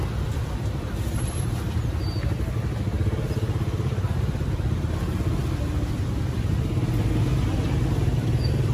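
Steady rumble of street traffic, motorbike and car engines, growing a little louder in the second half.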